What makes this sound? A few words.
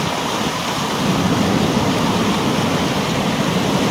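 rapids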